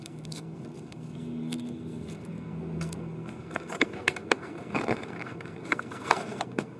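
Cardboard trading-card box being handled and opened by hand: scattered taps, clicks and scrapes of cardboard, busiest from about four seconds in. A low steady hum sits under the first half.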